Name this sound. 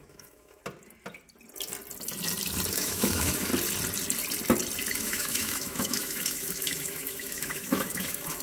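pouring water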